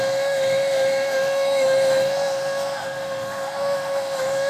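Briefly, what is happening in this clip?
Small electric motor of a bubble machine whining steadily at one constant pitch.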